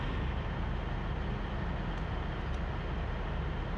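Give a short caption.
Diesel engine of a 1984 Peterbilt cabover semi idling steadily.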